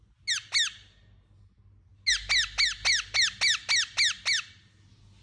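Indian ringneck parakeet calling: two quick calls, then a fast run of about nine, about four a second, each call falling sharply in pitch.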